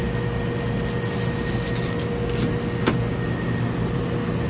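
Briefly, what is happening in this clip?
Steady electrical-sounding hum with faint steady tones.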